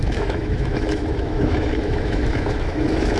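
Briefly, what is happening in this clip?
Wind buffeting the microphone and rolling noise while riding along a track.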